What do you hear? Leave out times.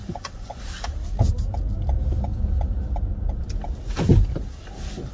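Car interior noise during a three-point turn: a low engine and tyre rumble with scattered clicks and knocks and a few brief tones.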